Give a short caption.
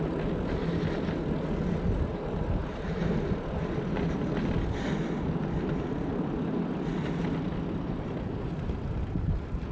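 Wind rushing over the microphone of a moving bicycle, with low road rumble.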